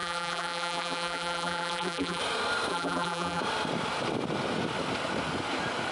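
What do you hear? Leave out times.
Mercedes-Benz ML320's 3.2-litre V6 idling steadily.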